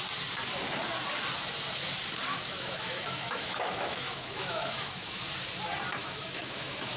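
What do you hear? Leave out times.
Noodles and vegetables sizzling on a flat-top steel griddle while two metal spatulas scrape and clack against the plate as they are tossed.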